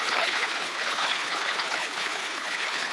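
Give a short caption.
Small forest stream running over rocks: a steady rush of flowing water.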